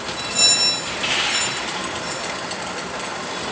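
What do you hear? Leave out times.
Electric chain hoist motor running steadily as it lifts a heavy steel box on its load chain during a load test.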